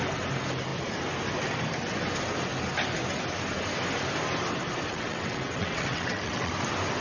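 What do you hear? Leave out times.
Steady din of a large garment factory floor full of sewing stations, with a few faint clicks.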